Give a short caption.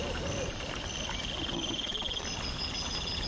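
Night insects calling in a steady repeating pattern.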